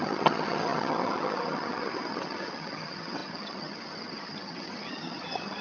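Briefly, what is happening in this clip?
Steady high-pitched insect drone.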